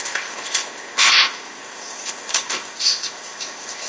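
Handling of small hardware: a small plastic bag of screws and hex keys rustling, with scattered light clicks of the metal parts. The loudest is a short crinkle of the bag a little over a second in.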